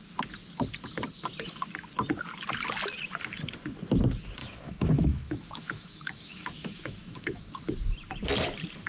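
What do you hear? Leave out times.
Double-bladed kayak paddle pulling through calm lake water.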